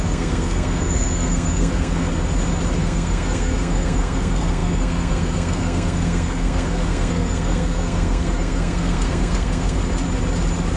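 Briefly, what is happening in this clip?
Peterbilt semi truck's diesel engine droning steadily at highway cruise, with road and wind noise, heard from inside the cab.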